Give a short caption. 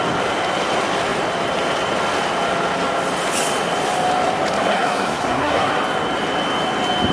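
Steady background hum of distant engines and machinery, with faint held tones and a few brief high clicks.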